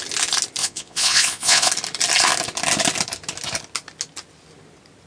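The wrapper of an Upper Deck Series 2 hockey card pack being torn open and crinkled by hand. It is a run of crackling, rustling tears lasting about four seconds.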